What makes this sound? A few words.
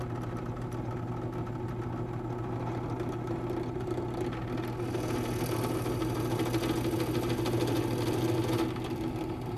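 drill press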